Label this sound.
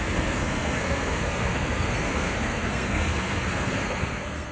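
waterfall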